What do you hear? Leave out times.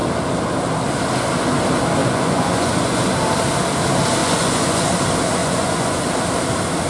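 Big ocean waves breaking and surf rushing, a steady wash of noise that swells a little a couple of times.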